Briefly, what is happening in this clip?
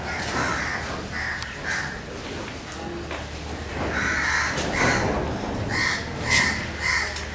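Crows cawing repeatedly, many short calls one after another.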